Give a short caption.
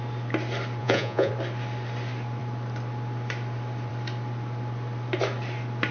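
Light taps and scrapes of a spatula against a plastic bowl as it is scraped out into a saucepan.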